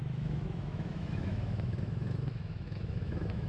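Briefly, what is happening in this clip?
A motorcycle running steadily on the move, with people's voices over it.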